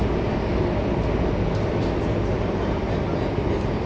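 Steady running rumble of an MTR Hyundai Rotem R-Train electric multiple unit, heard from inside the passenger car: wheels on rails and traction noise at speed.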